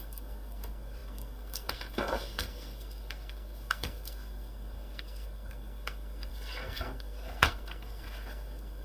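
Small clicks and rustles of hands handling an opened tablet and its parts, with one sharp click about seven and a half seconds in, over a steady low hum.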